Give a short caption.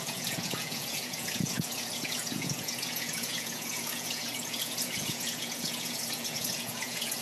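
Water trickling in a running aquarium, with irregular soft drips and plops, some in quick clusters, over a faint steady hum.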